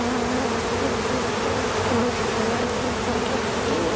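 A swarm of honeybees buzzing: a steady, dense drone with a slightly wavering hum. The bees are drawn in by queen pheromones.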